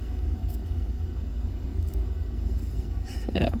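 Steady low background hum with a couple of faint, light taps.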